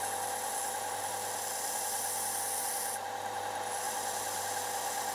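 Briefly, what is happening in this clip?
Belt sander with a narrow finger-sander belt running steadily, with the hiss of the abrasive belt against the blades of a Hastelloy X nickel-alloy turbine wheel.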